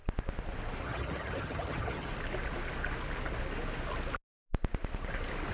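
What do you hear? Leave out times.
A small rocky stream gurgling, heard through a trail camera's microphone in short clips.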